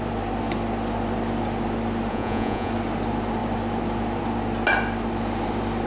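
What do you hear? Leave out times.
Steady hum of kitchen machinery.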